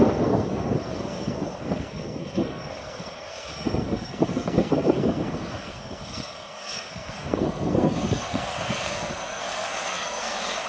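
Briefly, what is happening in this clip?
A floatplane's engine and propeller running as it taxis on the water, with a thin high whine that drifts up and down in pitch. Irregular low buffeting comes and goes over it.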